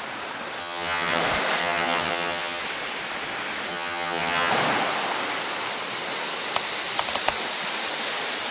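Small waves washing onto a stony beach: a steady hiss that swells twice, about a second in and again about four and a half seconds in. A few faint ticks near the end.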